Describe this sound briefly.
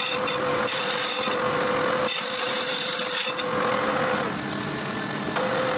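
Metal lathe boring the centre hole of a metal disc: the tool cutting with a scraping hiss that comes and goes, over the steady hum of the running lathe.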